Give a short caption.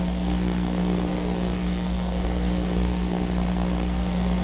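Steady electrical mains hum with a stack of overtones and a faint, steady high-pitched whine, unchanging throughout.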